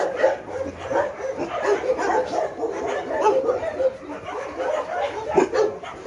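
A group of dogs barking and yelping together: many short, overlapping barks that keep coming without a break.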